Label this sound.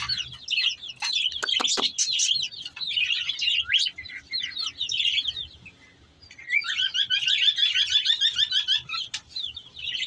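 chickens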